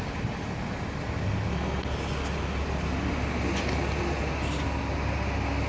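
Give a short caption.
Steady rumble of traffic on a busy city avenue.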